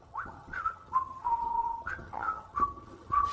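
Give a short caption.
Someone whistling a short idle tune: a string of held notes and quick slides up and down, with a few soft clicks in between.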